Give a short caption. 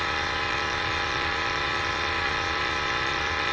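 Steady hum from an Ideal Icos gas boiler that is showing a fault code.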